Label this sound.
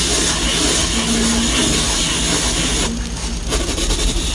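pencil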